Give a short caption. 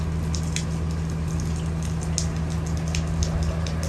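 Rain falling in many scattered drips and taps over the steady low hum of an idling school bus.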